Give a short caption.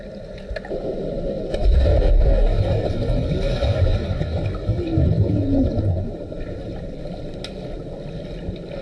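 Pool water heard from underwater through a camera's waterproof housing: a steady muffled rush of moving water.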